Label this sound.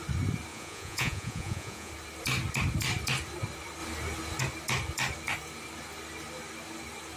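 hammer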